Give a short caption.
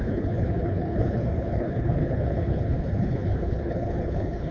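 Fendt 939 tractor engine running steadily as it hauls a chaser bin past at close range, with the Claas Lexion 670 TT combine harvester working close behind.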